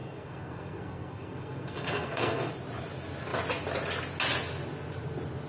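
A motherboard with its CPU cooler being tilted up and lifted out of a metal desktop PC case, scraping and knocking against the case, with one sharp knock a little past halfway.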